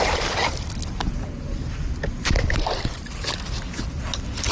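Small bass splashing at the surface as it is reeled in to the bank, followed by two sharp knocks and a few lighter clicks.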